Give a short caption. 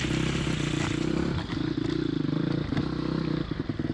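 Enduro motorcycle engine running, its revs rising and falling repeatedly as it is worked over loose rock, with stones clattering under the tyres.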